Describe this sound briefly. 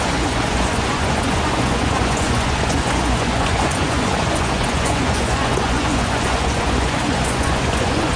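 Steady rain sound used as the masking track of a subliminal recording, with a faint wavering voice buried beneath it.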